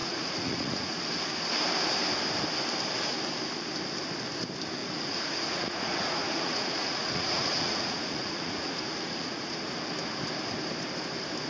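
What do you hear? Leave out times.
Surf breaking on a sandy beach.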